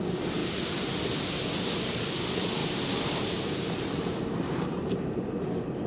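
Steam hissing over a steady low rumble; the hiss fades out about three and a half to four and a half seconds in, leaving the rumble and a few faint clicks.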